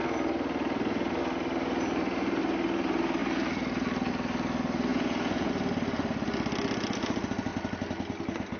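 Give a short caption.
Wheel Horse garden tractor's engine running steadily under way as the tractor is driven, with no belt noise now that the drive belt has been freed from the flap it was dragging under.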